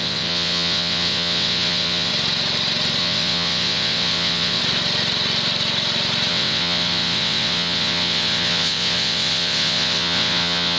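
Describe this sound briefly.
The 6 HP Tecumseh H-60 single-cylinder engine of a 1967 Wheel Horse Lawn Ranger tractor running steadily, driving a 32-inch snowthrower as it clears snow.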